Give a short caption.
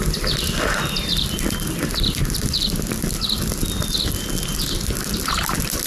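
Wood fire crackling with scattered sharp pops, while birds chirp over and over. A steady low rumble runs underneath.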